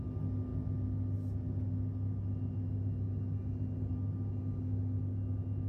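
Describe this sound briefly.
Cabin noise of a Bombardier CRJ-700 in its climb after takeoff: the rear-mounted GE CF34-8C turbofans drone steadily with a deep hum.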